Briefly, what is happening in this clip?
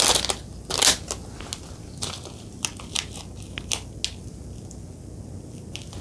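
Plastic seasoning-powder sachet from an instant-noodle packet crinkling as it is handled.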